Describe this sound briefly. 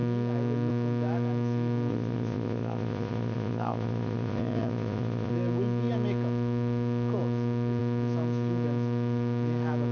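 Steady electrical mains hum: a low, constant drone with a ladder of higher overtones and no change in level.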